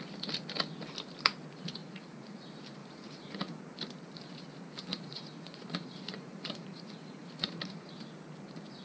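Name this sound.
hand tool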